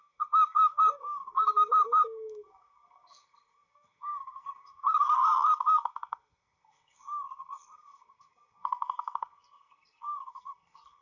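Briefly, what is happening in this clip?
Zebra doves (perkutut) cooing: bursts of rapid trilled coos recur.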